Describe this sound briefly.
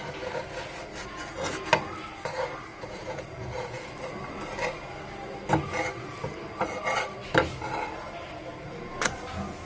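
Metal slotted spatula scraping and tapping against a flat frying pan as it is worked under a pancake.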